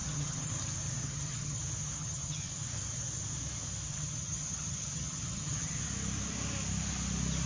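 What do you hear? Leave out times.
Steady outdoor background noise.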